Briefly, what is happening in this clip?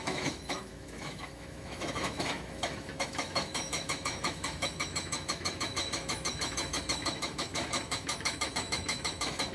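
Hidromek HMK 390LC H4 excavator's diesel engine running as the machine works beside an idling dump truck.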